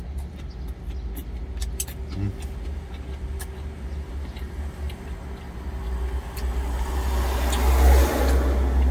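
A steady low engine rumble, with a passing road vehicle swelling up to its loudest about eight seconds in and then easing off. A few faint light clicks come earlier.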